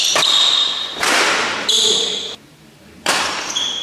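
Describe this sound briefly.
Badminton rackets smashing a shuttlecock back and forth in a fast doubles rally.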